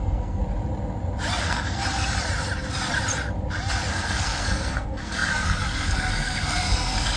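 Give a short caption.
Huina remote-control excavator's electric motors and gearing running with a steady whine and low hum.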